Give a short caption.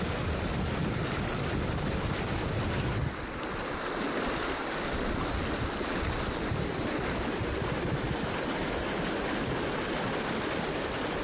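Fast river rapids rushing close to the microphone, with wind buffeting the microphone.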